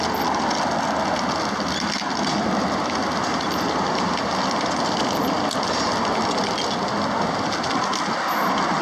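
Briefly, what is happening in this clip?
Steady street noise of road traffic.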